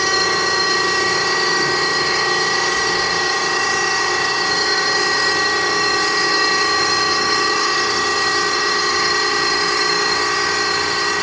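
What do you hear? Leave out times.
Klaus Multiparking G63 car stacker's hydraulic drive running with a steady whining hum as the platforms lift two parked cars up out of the pit.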